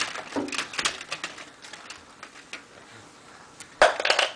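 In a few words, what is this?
window blinds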